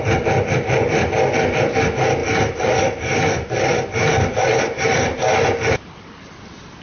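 A hand file scraping back and forth across a small rusty metal part clamped in a vise, filing its face flat, in steady rhythmic strokes. The strokes stop abruptly about five and a half seconds in.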